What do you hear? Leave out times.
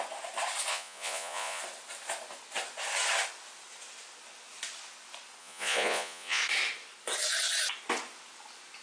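Teeth being scrubbed with a manual toothbrush.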